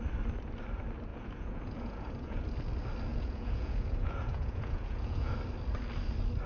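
Mountain bike ridden on a dirt singletrack: a steady deep rumble of wind on the camera and tyres rolling over dirt, with scattered clicks and rattles from the bike.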